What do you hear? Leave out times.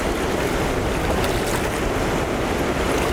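Steady rush of a fast, broken river current running past rocks, with wind rumbling on the microphone.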